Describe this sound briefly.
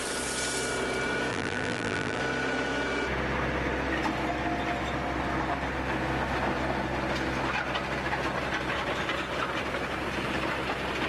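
RK 55 compact tractor's diesel engine running steadily as it drags a land plane over a gravel driveway, with the gravel scraping and crunching under the blades.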